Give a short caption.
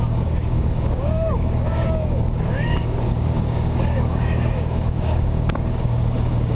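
Steady drone of a small propeller plane's engine heard from inside the cabin, with faint voices calling over it now and then.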